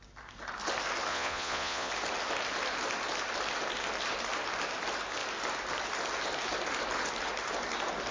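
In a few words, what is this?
applause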